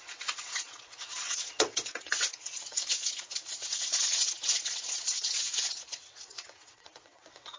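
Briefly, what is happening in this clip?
Paper towel rustling and crinkling as it wipes out the inside of a bench grinder's motor end housing.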